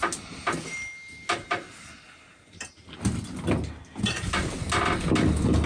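Irregular knocks, clatters and scrapes of broken stone and tile pieces being chipped loose and handled during demolition, heavier thuds clustering in the middle.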